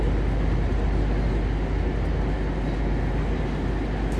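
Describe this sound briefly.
Class 170 Turbostar diesel multiple unit pulling into the platform, its underfloor diesel engines giving a steady low rumble that eases slightly as it slows.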